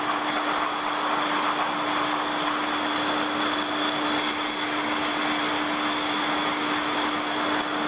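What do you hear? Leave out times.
Steady machinery noise of a glass-bottle loading line feeding a hot water autoclave: a constant hiss with a low steady hum and a high whine.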